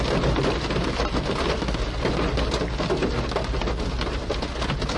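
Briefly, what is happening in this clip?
Rain falling on a car roof, recorded from inside the parked car: a dense patter of drops with louder single drops striking now and then.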